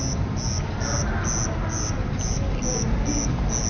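A cricket chirping steadily and faintly, about two short, high chirps a second.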